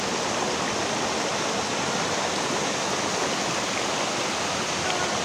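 Waterfall, its water rushing over rock in a steady, even noise.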